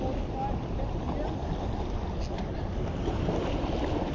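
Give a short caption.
Steady rush of water pouring through a dam spillway and churning against shoreline boulders, mixed with wind buffeting the microphone.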